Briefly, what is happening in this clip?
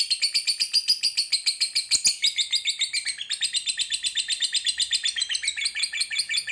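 A Fischer's lovebird gives a long, very rapid, high chattering trill.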